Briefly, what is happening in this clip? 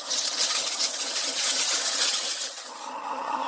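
Rustling and light clattering as firelighter cubes from a plastic bag and pieces of wood are handled in and around steel barrels.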